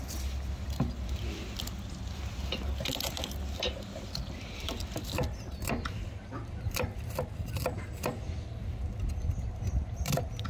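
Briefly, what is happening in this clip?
Garlic cloves being peeled by hand: the dry, papery skins rustle and crackle.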